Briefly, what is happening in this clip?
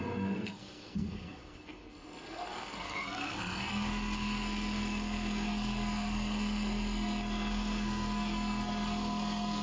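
Richpeace large-format automatic sewing machine running: a sharp click.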